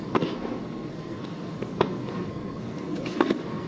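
Tennis ball struck by racquets in a baseline rally: sharp hits about every one and a half seconds, the third a quick pair close together, over a steady background hum of the arena.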